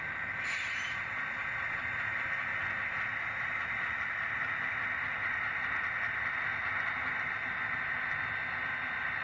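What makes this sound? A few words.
model train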